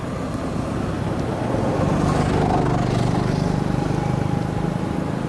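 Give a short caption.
A motor vehicle passing by.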